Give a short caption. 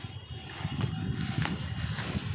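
Footsteps on concrete stairs, with uneven low rumbling and scattered clicks from handling of the phone.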